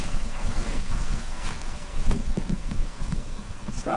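Wind rumbling on the microphone, with a series of irregular knocks and bumps from the camera being handled and swung around, several of them close together about two and a half seconds in.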